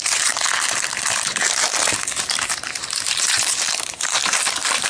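Foil wrapper of a Topps Chrome trading-card pack crinkling as it is torn open by hand, with a dense run of irregular crackles throughout.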